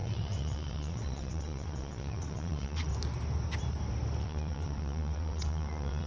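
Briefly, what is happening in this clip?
Outdoor ambience: a steady low rumble on the microphone, with faint insect and bird calls and a few soft clicks.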